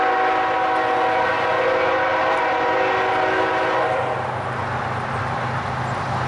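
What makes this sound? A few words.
train horn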